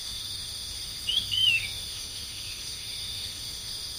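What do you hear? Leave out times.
Insects buzzing steadily at a high pitch.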